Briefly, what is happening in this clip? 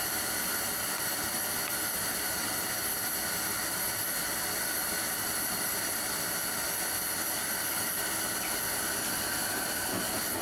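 Propane radiant heater burning with a steady gas hiss from its red-hot ceramic burner, broken by a few small clicks.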